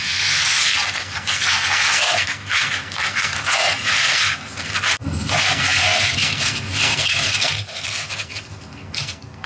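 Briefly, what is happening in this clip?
Hands handling a fold-out cardboard Blu-ray disc case close to the microphone: continuous rustling and rubbing with short scraping strokes.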